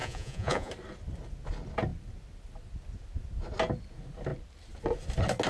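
A steel pry bar knocking and levering against an outboard motor's mount on an aluminum boat's transom, a few separate metallic clanks, then a louder clatter near the end as the motor breaks free and falls off backwards.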